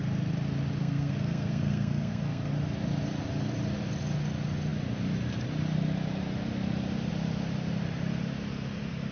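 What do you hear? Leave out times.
Steady low rumble of an engine running.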